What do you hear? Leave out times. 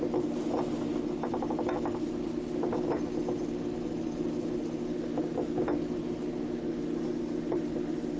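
Irregular bursts of short scratchy rubbing strokes as gun bluing is worked onto the pitted steel of a double-bit axe head with a swab and cloth. Under them runs a steady low machine hum.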